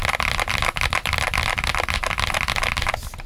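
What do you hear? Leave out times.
Mechanical keyboard typing: an aluminum gasket-mount Mxrskey CK650 65% keyboard with Leobog Ice Soul tactile switches and Feker CSA PBT keycaps, typed on fast and continuously with two brief pauses.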